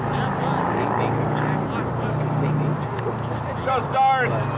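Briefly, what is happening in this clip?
Distant voices of spectators and players calling across a soccer field.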